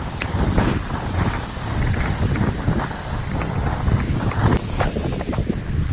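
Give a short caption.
Wind buffeting the microphone: a loud, low rumble that rises and falls in gusts.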